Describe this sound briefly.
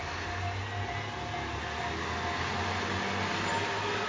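A four-car train of JR East KiHa E130 series diesel railcars pulling away from a station.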